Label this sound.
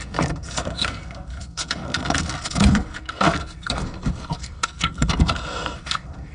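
coil spring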